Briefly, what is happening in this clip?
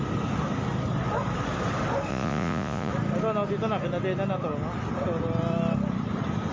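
Busy street noise: a steady hum of vehicle traffic and running engines, with voices talking in short bursts now and then.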